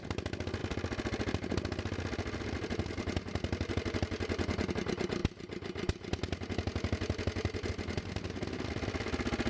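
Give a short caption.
Lombardini LAP 490 single-cylinder petrol engine on a BCS 20000 walk-behind mower, running steadily with a fast, even firing beat.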